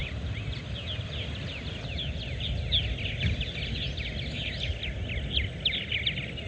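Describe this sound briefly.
Outdoor woodland ambience: many small birds chirping and calling throughout.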